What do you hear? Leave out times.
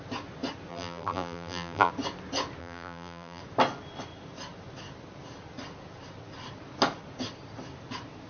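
Wooden spatula stirring and pressing a crumbly browned milk-powder mixture in a nonstick pan: faint, irregular scrapes and light taps against the pan.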